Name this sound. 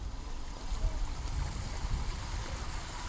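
fountain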